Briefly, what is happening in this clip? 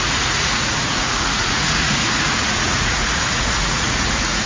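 Heavy thunderstorm rain pouring onto a city street: a steady, dense hiss of rain that does not let up, with a low rumble underneath at times.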